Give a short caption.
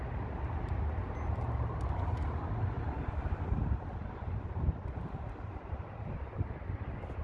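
Wind rumbling on the microphone outdoors, a steady low buffeting, with a few faint clicks.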